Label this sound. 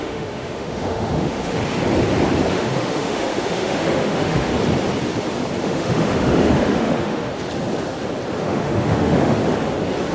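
wind and waves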